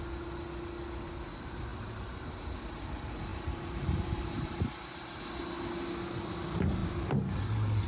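A steady low hum over outdoor background noise, then two sharp clicks about half a second apart near the end as the van's driver's door is unlatched and opened.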